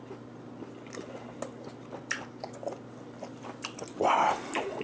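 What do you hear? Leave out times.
Close-up mouth sounds of chewing vinegar-cured mackerel sashimi (shime saba) with wasabi: soft wet clicks and smacks.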